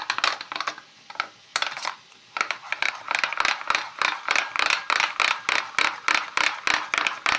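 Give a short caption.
Steel spoon beating maida (refined flour) and water into a thick batter in a plastic bowl.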